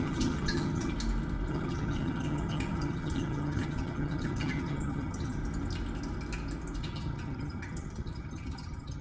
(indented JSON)
{
  "title": "National Gallery, London, UK - Men's Toilets - National Gallery",
  "date": "2016-02-10 16:30:00",
  "description": "Recorded with a pair of DPA 4060s into a Marantz PMD661",
  "latitude": "51.51",
  "longitude": "-0.13",
  "altitude": "26",
  "timezone": "Europe/London"
}